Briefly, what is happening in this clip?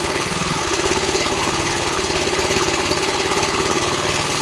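Small engine running steadily to drive a forestry trailer's hydraulic timber crane.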